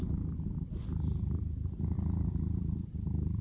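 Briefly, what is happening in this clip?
Domestic cat purring close to the microphone, a steady low purr that swells and dips in a slow rhythm.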